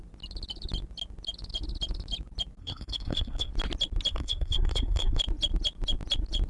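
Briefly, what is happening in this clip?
Booted eagle chick peeping.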